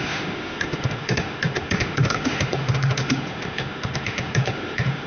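Typing on a computer keyboard: a run of soft, quick, irregularly spaced key clicks.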